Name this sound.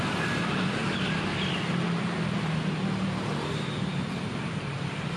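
engine rumble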